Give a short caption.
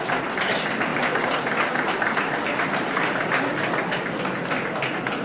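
Large audience applauding.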